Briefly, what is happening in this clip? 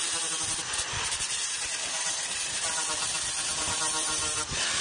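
Several bursts of very rapid hammer blows on the steel wheel arch of a car's rear body panel, knocking a raised edge back down.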